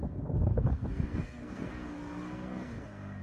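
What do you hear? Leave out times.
Kawasaki Bayou KLF400 ATV's single-cylinder engine running and revving.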